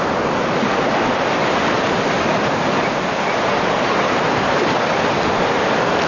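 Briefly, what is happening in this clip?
Black Sea surf washing onto a beach.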